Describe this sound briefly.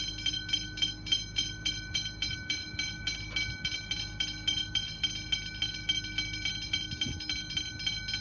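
Railway level crossing warning bell ringing with a fast, even beat, over the low rumble of an approaching train.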